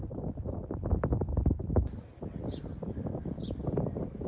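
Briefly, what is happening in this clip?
Wind buffeting the microphone in irregular gusts at the waterfront.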